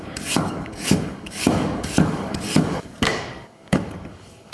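Chinese cleaver slicing ginger on a thick wooden chopping block: even chops about twice a second, then a short pause and two single sharp knocks near the end.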